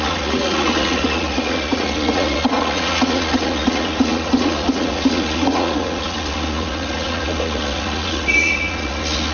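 Water trickling and dripping from a polar bear's wet fur as it climbs out of the pool onto a concrete ledge, with a run of short splashy sounds about three and a half to five and a half seconds in.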